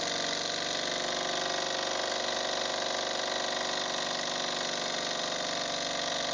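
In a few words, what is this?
model steam engine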